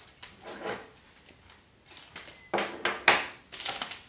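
A small plastic packet of rainbow crystal flash rustling in the hands as strands are drawn out, in several short bursts.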